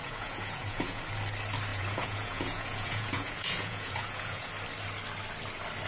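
Thick chicken curry bubbling and sizzling gently in a frying pan on a gas stove, over a steady low hum. One sharp clack about three and a half seconds in stands out as the loudest sound, with a few faint ticks around it.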